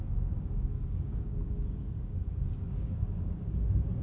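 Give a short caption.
Low, steady rumble of road and cabin noise inside an electric Tesla Model X creeping in stop-and-go traffic, with no engine sound.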